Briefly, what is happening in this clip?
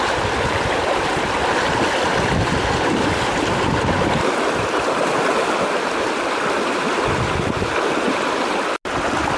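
Fast-flowing floodwater rushing steadily around a person wading through it, with low rumbles of wind on the microphone at times.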